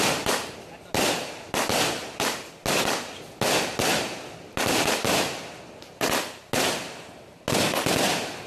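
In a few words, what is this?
fireworks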